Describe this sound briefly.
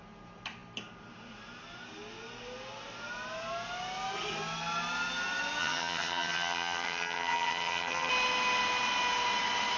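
Glowforge laser cutter's fans spinning up.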